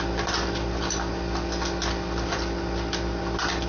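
Light, irregular clicks and taps of makeup items and cases being handled while a brush is picked out, over a steady low hum.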